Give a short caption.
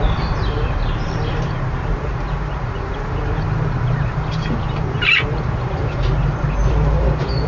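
Budgerigars calling.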